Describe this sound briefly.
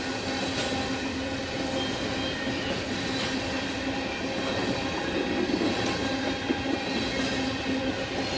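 A train running along the track: a steady rumble and rail noise with a few held tones running through it.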